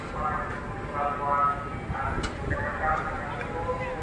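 Background voices of people talking on a busy quayside over a low rumble of harbour noise, with a couple of brief sharp clicks.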